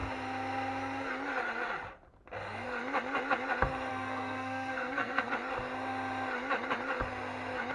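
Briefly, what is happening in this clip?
Electric blade coffee grinder running, milling coarse oat flakes, cloves and vanilla sugar into a fine flour.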